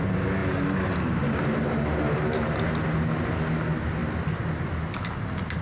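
Steady low rumble with a few small sharp clicks near the end, from cats eating out of plastic cups.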